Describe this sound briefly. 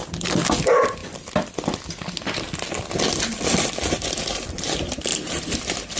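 Plastic shrink wrap crinkling and tearing as it is pulled off a metal lunch box tin, with scattered sharp clicks and knocks.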